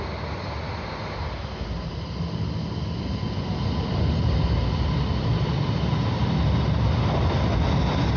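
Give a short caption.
A four-car train of KiHa 40 and KiHa 150 diesel railcars approaching and running past.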